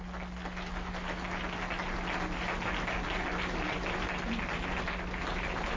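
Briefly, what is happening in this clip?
Audience applauding in a hall.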